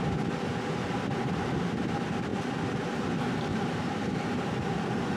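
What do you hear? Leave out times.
Steady running noise inside a slow-moving tour vehicle's cabin: the engine and air-conditioning fan, with a faint steady whine over the rumble.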